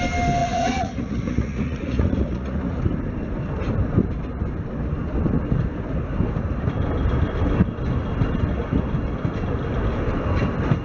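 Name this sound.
steam train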